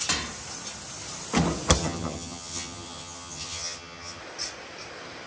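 A knock, then a heavy thud with a short clatter about one and a half seconds in, then a few light clicks, over a steady rushing hiss of the river.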